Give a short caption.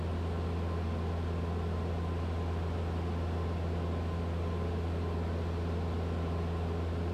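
Cessna 172's piston engine and propeller droning steadily inside the cabin in level flight, a constant low hum with no change in pitch or level.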